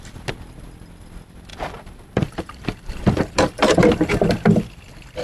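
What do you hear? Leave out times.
Handling noises in a small wooden fishing boat: scattered knocks and clicks against the hull.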